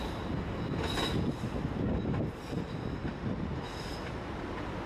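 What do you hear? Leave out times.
A Bombardier 5000-series rapid-transit train pulls away over curved track and switches. Its wheels make a steady low rumble, with brief high wheel squeals coming and going.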